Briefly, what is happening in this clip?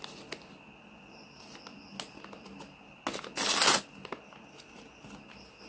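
Paper crinkling and rustling as a folded paper packet is opened by hand: a few soft crackles.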